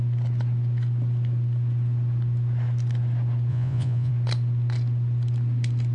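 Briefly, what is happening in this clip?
Small hard clicks of Beyblade Burst parts, a metal forge disc and plastic layer and driver, being fitted and twisted together by hand.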